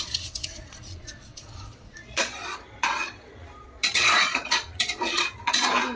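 A metal slotted spoon clatters and scrapes against the inside of an aluminium pressure cooker as whole spices are stirred. It gives a run of sharp knocks that start about two seconds in.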